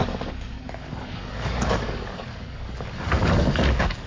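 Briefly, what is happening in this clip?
A 4x4 crawling slowly on a rocky off-road trail: a low steady engine hum with irregular rough scraping noises.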